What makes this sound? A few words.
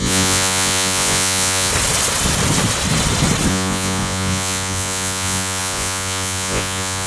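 steam locomotive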